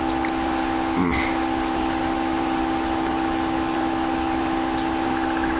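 A steady electrical hum, with one short, louder sound about one and a half seconds in.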